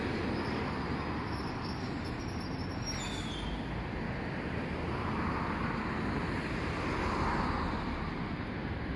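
Hiroshima Electric Railway streetcar No. 714 pulling away from a stop, its running noise fading, mixed with road traffic. A brief falling tone comes a little before three and a half seconds in, and cars pass close by about five and a half and seven and a half seconds in.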